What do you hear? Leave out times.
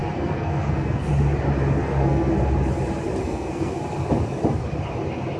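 Gwangju Metro train running at speed, heard from inside the car: a steady rumble of wheels on rail with a steady hum underneath and a few faint clicks over the track.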